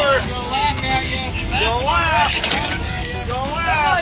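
High-pitched children's voices calling out over a steady low rumble, with one sharp click a little before three seconds in.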